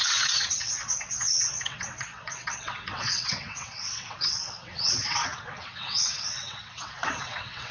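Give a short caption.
Small birds chirping in many short, high, swooping notes.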